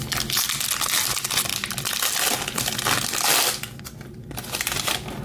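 Foil trading-card pack wrapper crinkling and tearing as the pack is ripped open; the crackling is loud for nearly four seconds, then drops to faint scattered rustling.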